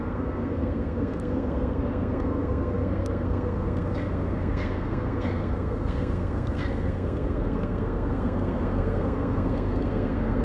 Maribor, Slovenia - one square meter: urban noise along the riverbank
construction noise and the rumble of traffic on a nearby bridge, along with the lapping riverwater, crickets, and an occasional swan, recorded from the ruins of a staircase down to the water from what is now a parking lot.. all recordings on this spot were made within a few square meters' radius.